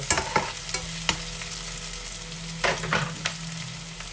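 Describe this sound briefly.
Sliced onions sizzling in a frying pan, stirred with a plastic spatula that scrapes and taps against the pan many times.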